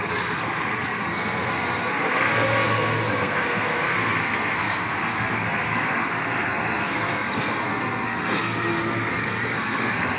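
Steady car noise heard from inside the cabin of a moving car, with a low hum that swells slightly about two seconds in.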